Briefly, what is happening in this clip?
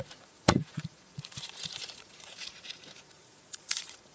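A head of garlic being broken apart by hand.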